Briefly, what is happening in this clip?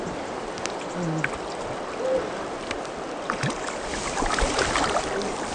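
Shallow river current rushing and lapping around a wading angler, with splashes as a landing net is dipped and worked through the water to scoop up a small trout.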